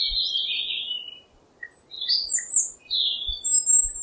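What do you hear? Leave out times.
Small birds chirping and singing: many quick, high chirps and short trills in overlapping runs, with a couple of brief pauses.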